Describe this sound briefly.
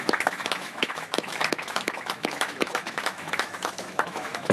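A small group clapping, with sharp, separate claps coming thick and fast.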